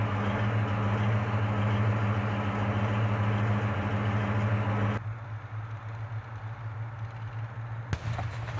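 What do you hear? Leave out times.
Bradley fighting vehicle's diesel engine running steadily, with single loud shots from the range's 25 mm cannon fire.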